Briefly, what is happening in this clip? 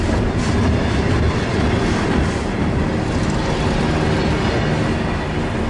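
Freight train of coal hopper cars rolling past close by: a steady rumble of steel wheels with a run of clicks as they pass over the rail.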